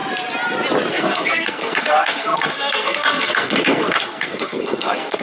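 Several children's voices calling and chattering over one another, with sharp clicks scattered through.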